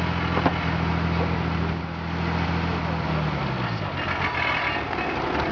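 A car engine running close by at a steady idle, with one sharp click about half a second in. About two-thirds of the way through its pitch falls and it fades as the car pulls away.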